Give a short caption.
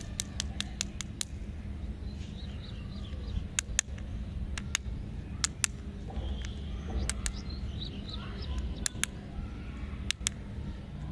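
Handling noise from candy lollipops being picked up and laid down.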